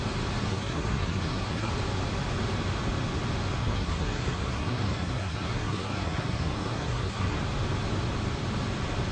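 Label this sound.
glider airflow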